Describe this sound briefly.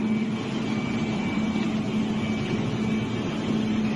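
Industrial plastic-waste shredder and its infeed conveyor running: a steady mechanical drone with a strong constant hum.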